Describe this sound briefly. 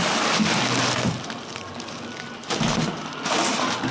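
Plastic wrapping crinkling and cardboard rustling as a plastic-wrapped air fryer is lifted out of its cardboard box, with a few knocks.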